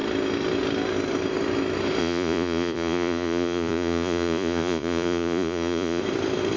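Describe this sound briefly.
Caterpillar 385B L hydraulic excavator's diesel engine running steadily as the machine works gravel.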